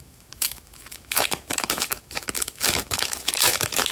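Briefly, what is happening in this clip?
Plastic piping bag crinkling and crackling as it is handled and squeezed out: scattered sharp crackles.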